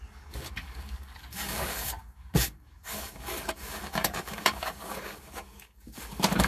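A hand rummaging and rubbing along a truck's dashboard: irregular scraping and rustling with scattered clicks, and one sharp knock about two and a half seconds in.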